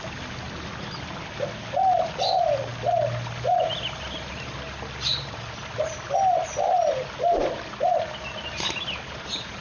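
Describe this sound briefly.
Zebra doves and spotted doves cooing back and forth in short phrases of three to five notes, over the faint steady babble of a stream.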